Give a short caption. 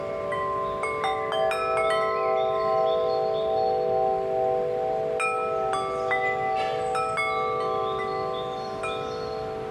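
Six-tube aluminium-alloy wind chime (44 mm tubes, 5 mm walls) being struck irregularly by its central striker.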